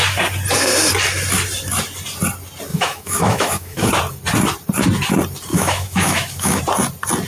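A dog panting and sniffing in quick, uneven breaths, about two or three a second, with a longer, louder huff about half a second in.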